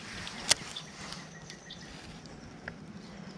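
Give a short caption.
Shallow creek water sloshing and swishing, likely from wading.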